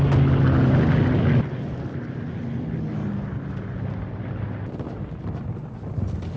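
Twin propeller engines of a transport plane droning loudly, with booms of explosions. About one and a half seconds in, the sound drops abruptly to a quieter rushing noise, with the engine drone fading away.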